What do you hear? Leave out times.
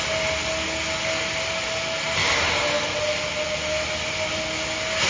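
Combat robot's spinning weapon running at full power with a loud, steady whine.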